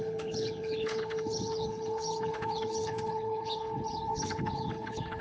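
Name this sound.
birds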